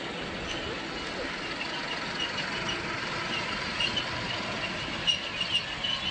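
Miniature ride-on park train, a small locomotive pulling loaded passenger cars along its narrow-gauge track, running past with a steady rolling rumble and a few sharp clicks about five and a half seconds in.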